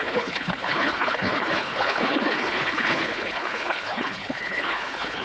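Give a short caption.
Water splashing and churning as two swimmers wrestle and thrash about in a river, in a steady run of irregular splashes.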